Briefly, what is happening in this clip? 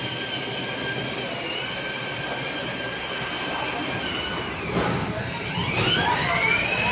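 Electric drive motors of a children's battery-powered ride-on Jeep whining.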